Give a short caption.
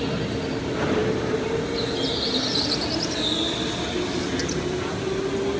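Go-kart tyres squealing on the smooth concrete track as karts take the corners.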